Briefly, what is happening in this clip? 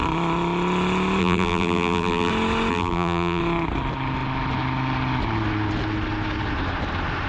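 Audi RS3 8V's turbocharged five-cylinder exhaust, both exhaust valves held open by an SST valve-control box. It runs steadily at low revs.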